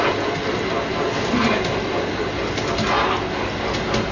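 Large-scale model train running on its track, a steady mechanical whirring and rattling of its motor gearing and wheels, louder for a moment now and then.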